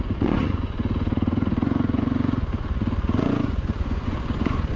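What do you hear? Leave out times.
Yamaha 250 two-stroke dirt bike engine running, heard close up from the rider's onboard camera while riding.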